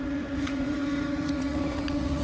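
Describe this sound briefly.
Antonov An-2's electric inertia starter winding up its flywheel for engine start: a steady whine that climbs slowly in pitch and grows a little louder.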